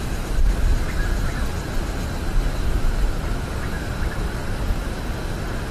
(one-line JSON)
{"title": "night sounds: Pedernales State Park, Johnson City, Texas - night sounds: Pedernales State Park", "date": "2012-05-18 23:13:00", "description": "Pedernales: My favorite primitive camping spot and site of MANY good times. Wind, leaves, cicadas, frogs, Whippoorwills. other bugs..\nTascam DR100 MK-2 internal cardiods", "latitude": "30.30", "longitude": "-98.23", "altitude": "271", "timezone": "America/Chicago"}